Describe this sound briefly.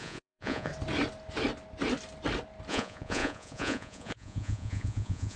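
A plastic bag crinkling as rice grains are poured onto a woven bamboo tray.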